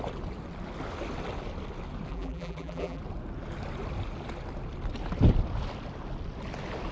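Small waves washing and sloshing over a seaweed-covered rock ledge, with wind on the microphone; a louder thump about five seconds in.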